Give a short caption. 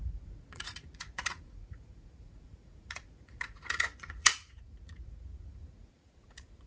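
Die-cast metal toy cars being handled: a scatter of small, sharp clicks and clinks of metal and plastic.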